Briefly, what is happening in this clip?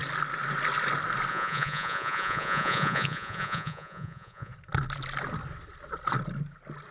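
Water rushing and spray splashing against a Kona 11'5 windsurf longboard planing at speed.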